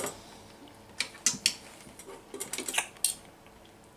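Scattered light clinks and taps of metal utensils against a plate, half a dozen or so spread over the first three seconds.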